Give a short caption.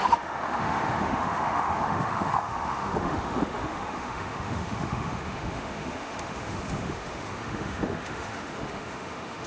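Road traffic: cars and a van driving past on the street.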